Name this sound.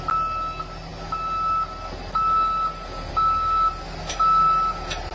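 reversing alarm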